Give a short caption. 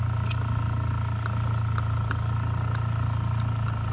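Small boat's outboard motor running steadily under way: a constant low hum with a steady whine above it.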